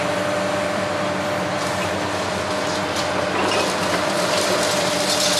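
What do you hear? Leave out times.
High-reach demolition excavator's diesel engine running steadily while its hydraulic crusher jaws bite through a reinforced-concrete floor slab.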